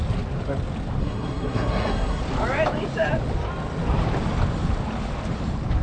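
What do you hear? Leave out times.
Steady low rumble of a fishing boat's engine running, mixed with wind buffeting the microphone.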